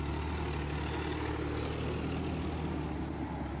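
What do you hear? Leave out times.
Sonalika Tiger DI 55 4WD tractor's diesel engine running steadily under load as it pulls a rotary tiller through a flooded paddy field.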